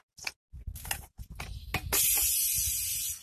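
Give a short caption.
A few clicks and knocks of hands on pipe fittings.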